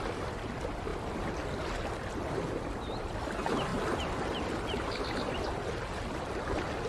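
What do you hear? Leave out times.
River water running steadily.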